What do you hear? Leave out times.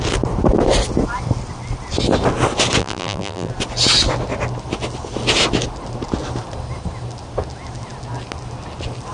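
Blue jay giving short, harsh scolding calls mixed with sharp clicks, mobbing a cat near what is likely its nest.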